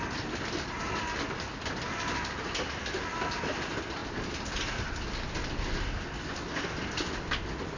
In the abandoned coke plant, walking in the "tar" section of the factory, while rain is falling. Everything here is dirty and polluted.
Seraing, Belgium